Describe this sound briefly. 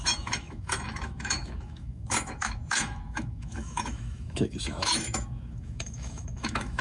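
Steel brackets, U-bolts and nuts of a truck steering stabilizer kit clinking and tapping as they are fitted by hand to the tie rod.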